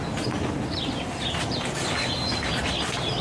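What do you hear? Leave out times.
Guinea pigs in a room full of cages squeaking faintly.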